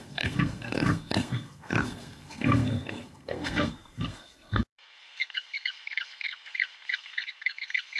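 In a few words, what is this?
animal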